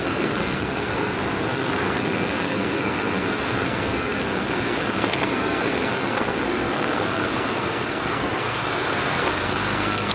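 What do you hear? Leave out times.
Car interior noise while driving on an expressway: a steady mix of engine, tyre and wind noise.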